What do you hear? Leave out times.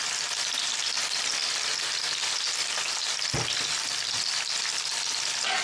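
White German sausages sizzling in shallow oil in a nonstick frying pan.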